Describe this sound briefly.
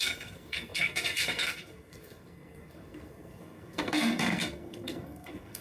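Aluminium pressure cooker lid clanking and scraping against the pot as it is fitted and locked on, with scattered metal clinks.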